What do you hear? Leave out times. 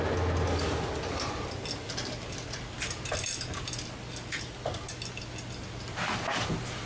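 Light metallic clicks and clinks of small steel screws and a hand tool as screws are started into the aluminium Z-axis mounting block of a CNC Fusion mini mill conversion kit.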